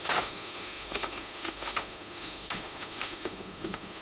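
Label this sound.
knocking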